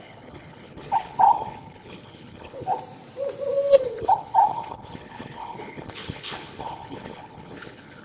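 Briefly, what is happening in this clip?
Steady high-pitched insect trilling, like crickets.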